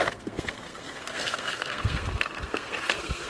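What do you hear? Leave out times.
Black plastic sheeting rustling and crinkling, with footsteps in snow, as a bucket of food scraps is emptied onto a compost heap; irregular, with a few sharp clicks.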